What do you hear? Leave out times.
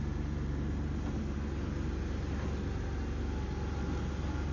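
Kubota B2601 compact tractor's three-cylinder diesel engine running steadily while the tractor drives and works dirt with its front loader.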